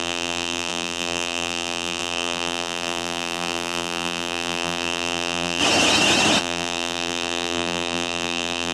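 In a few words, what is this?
surf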